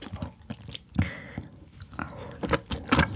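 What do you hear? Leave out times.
Close-miked chewing of sea anemone.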